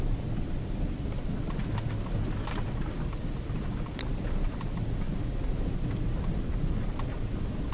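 Low in-cabin rumble of a Hyundai Tucson JM with its 2.0 petrol four-cylinder driving over a rough dirt road, tyre and suspension noise mixed with the engine. A handful of short sharp clicks and knocks punctuate it.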